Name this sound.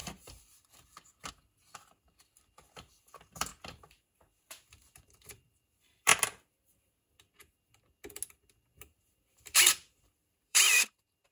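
impact driver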